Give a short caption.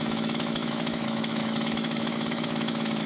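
Mitsubishi TL261 26cc two-stroke brush cutter engine running.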